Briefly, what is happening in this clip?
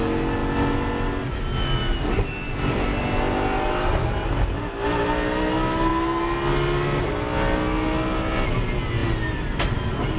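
Lamborghini Super Trofeo race car's V10 heard from inside the cabin at racing speed, its pitch rising and falling through gear changes.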